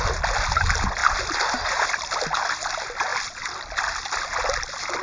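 A swimmer doing front crawl, arms splashing and churning the water with each stroke: a steady, continuous splashing.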